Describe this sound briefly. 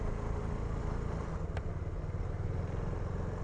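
Motorcycle engine running steadily under way, a low, rapid pulsing engine note with road and wind noise over it.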